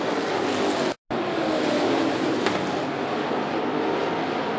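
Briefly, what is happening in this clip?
A pack of dirt-track race cars running hard around the oval, their engines blending into one continuous noise that swells as the cars come past.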